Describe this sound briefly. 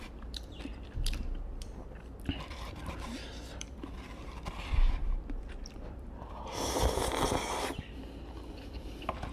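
Close-miked eating of kimchi cup ramen.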